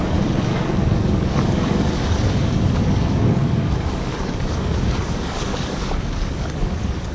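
Steady wind blowing on the microphone, with waves washing against rocks.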